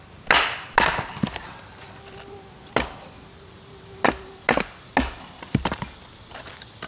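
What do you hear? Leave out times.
Hatchet chopping into a small upright log to split it into smaller pieces.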